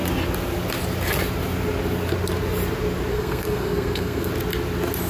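A steady low electrical hum, with a handful of short sharp clicks and taps at irregular moments, like handling of equipment.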